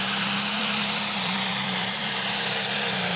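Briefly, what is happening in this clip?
Turbocharged diesel engine of a John Deere 4.1 Limited Pro Stock pulling tractor running flat out under load during a pull, with a high turbo whistle riding over a steady engine note that wavers slightly in pitch.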